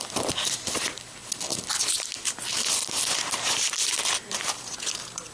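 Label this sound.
gum wrapper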